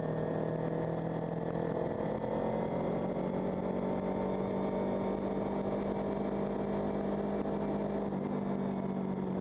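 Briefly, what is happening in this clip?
A Kawasaki Ninja 300's parallel-twin engine running while the bike rides along, heard over road and wind noise.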